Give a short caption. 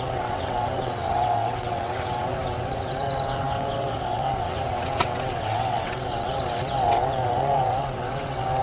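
Insects chirring and buzzing: a fast, even high trill over a lower wavering drone that sways up and down in pitch.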